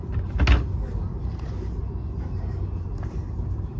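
Steady low rumble of a large store's background noise picked up on a handheld phone, with one brief knock-like rustle under a second in.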